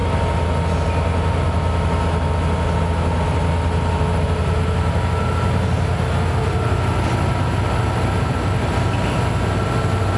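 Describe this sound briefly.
Norfolk Southern SD60E and SD70M-2 diesel locomotives creeping past, their EMD 710 engines running with a steady low hum.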